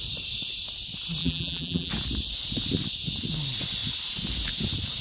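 A steady, high insect chorus runs unbroken throughout. Soft, irregular low sounds of walking and camera handling lie beneath it.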